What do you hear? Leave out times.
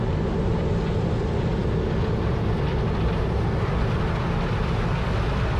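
Combine harvesters running steadily in the field.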